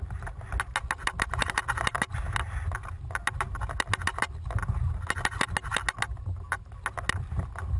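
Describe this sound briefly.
Fishing reel clicking rapidly in bursts as the angler cranks in line on a hooked ono, with a low wind rumble on the microphone.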